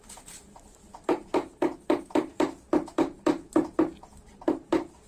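A mason's trowel tapping a ceramic wall tile in a quick run of about a dozen knocks, roughly four a second, with a short pause near the end, bedding the tile into its mortar.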